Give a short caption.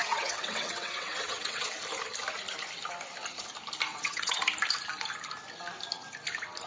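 Coconut water pouring from a cut-open green coconut into a glass bowl.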